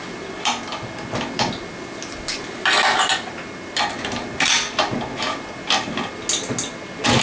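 Key slid in and out of a GTV 7030 APS pin-tumbler cylinder, with metal tools handled around it: a string of sharp metallic clicks and short scrapes as the key rides over the pins. The loudest click comes about halfway through.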